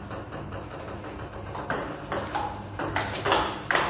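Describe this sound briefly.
Table tennis balls clicking off rubber paddles and bouncing on the table in quick succession, during backspin serve practice.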